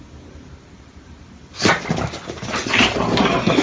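A pug making short excited vocal sounds at a toy. The first half is quiet, then the sounds start suddenly about halfway through and come in a quick run of short bursts.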